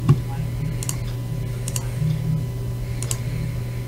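A handful of scattered computer mouse clicks, one louder about a third of a second in, over a low steady hum.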